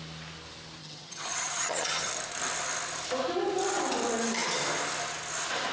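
Bicycle ridden across a concrete garage floor: tyres rolling and the rear freewheel ratcheting, starting about one and a half seconds in, with a few sharp clicks and some wavering squeaky tones in the middle.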